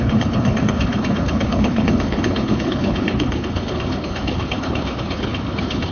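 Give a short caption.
Meadows grist mill grinding corn, belt-driven by a 1950 Farmall Cub tractor engine running at a steady working speed: a constant mechanical clatter of rapid, even ticks over the engine's low drone.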